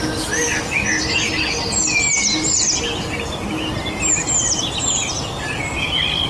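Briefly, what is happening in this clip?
Several songbirds chirping and singing in quick, overlapping phrases over a steady background hiss.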